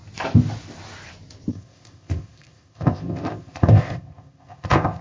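Wooden locker lid of a boat's cabin settee being lifted and handled: a series of wooden knocks and scrapes, the loudest about three and a half seconds in.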